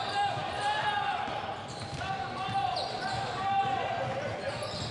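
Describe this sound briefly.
Basketball game in a large, echoing gym: a basketball bouncing on the hardwood floor amid the untranscribed voices of players and onlookers.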